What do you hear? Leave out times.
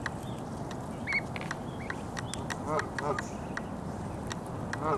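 Canada geese and their goslings grazing at close range. There are many short sharp clicks of beaks plucking grass and a few thin high peeps from the goslings.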